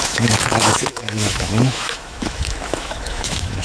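A man's voice in a few short, wordless utterances, then scattered crackles and snaps of footsteps pushing through dry bracken, dead leaves and twigs.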